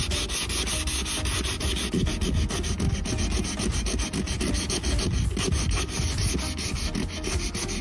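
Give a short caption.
Hand sanding of a fibreglass boat hull's gelcoat with a small folded piece of sandpaper.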